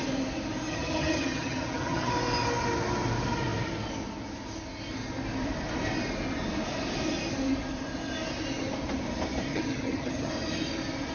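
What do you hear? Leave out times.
A train rolling past, its wheels squealing in several high, wavering tones over a steady rumble and clatter of wheels on the rails.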